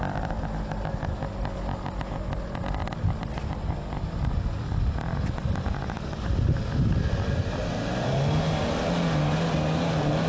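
Small off-road 4x4's engine running as it crawls down a steep rutted dirt track, getting louder from about seven and a half seconds in as it comes close, with a steady engine note.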